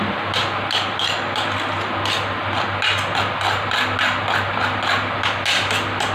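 Hand-held stainless steel potato ricer clicking and clinking, its metal handles and basket knocking together as boiled potato is squeezed through it. Irregular sharp clicks come two or three a second.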